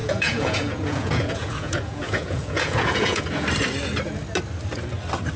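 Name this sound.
ladle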